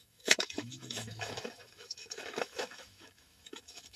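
A cardboard candy box of Whoppers malted milk balls being opened by hand: a sharp snap about half a second in, then scraping and crinkling of the cardboard with small clicks.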